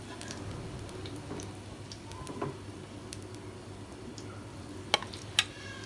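Bread balls frying in oil in a steel frying pan: a faint steady sizzle with scattered small crackles, and two sharp clicks a little after five seconds in.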